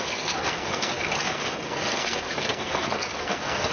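Large lumps of holm oak charcoal clattering as they are poured out of a paper bag onto the grill's bed of ash: a dense run of clicks and knocks from the hard pieces tumbling together.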